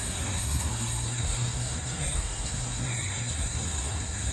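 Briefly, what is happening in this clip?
Rural outdoor ambience: a steady high-pitched insect drone over a low rumble, with a few short faint chirps and clicks.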